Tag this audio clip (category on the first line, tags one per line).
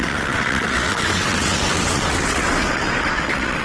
Sound effects > Vehicles
automobile
car
vehicle